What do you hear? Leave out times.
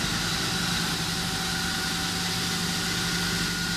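PE film water-ring pelletizing line running: a steady hum of its motors with a constant hiss over it.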